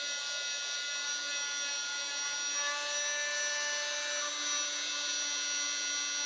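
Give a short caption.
Oscillating multi-tool with a triangular sanding pad starting up and running steadily with a high whine, sanding dried adhesive and skim-coat plaster off a steel putty knife blade.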